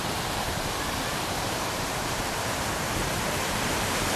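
Sea surf breaking and washing up on a sandy beach, a steady rushing noise.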